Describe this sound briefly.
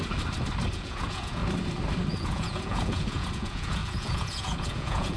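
Fishing boat's engine running with a low rumble and a fast, even clatter of knocks, while wet net mesh is hauled in over the side.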